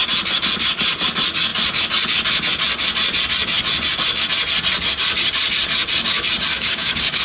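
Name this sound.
file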